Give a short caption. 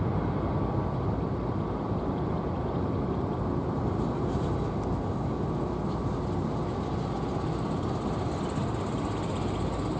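Boeing 767-300's twin turbofan engines at taxi power as the airliner taxis past: a steady rumble and hiss with a faint whine, easing off slightly.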